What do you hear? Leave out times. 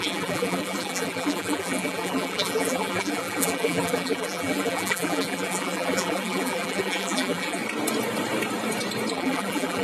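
Gram-flour pakoras deep-frying in hot oil in a wok: a steady sizzle with small pops and crackles.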